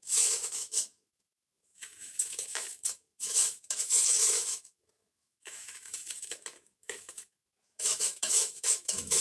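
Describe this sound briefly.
Wet granules of activated charcoal crunching and rattling as they are spooned and packed into a plastic filter column.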